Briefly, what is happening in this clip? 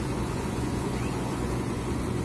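Idling vehicle engine, a steady low hum.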